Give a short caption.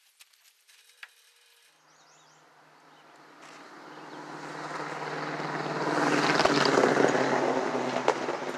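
A ratchet tie-down strap being worked.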